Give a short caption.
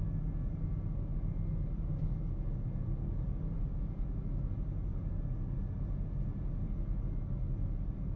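Electric train running steadily along the track, heard from inside the driver's cab: a constant low rumble with a few faint, steady high tones.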